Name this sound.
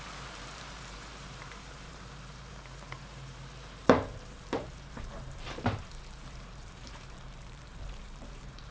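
spoon, frying pan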